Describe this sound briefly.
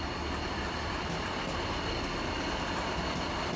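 A multiple-unit passenger train running over curved pointwork under a steady low rumble, its wheels squealing on and off in high ringing tones and clicking over the rail joints.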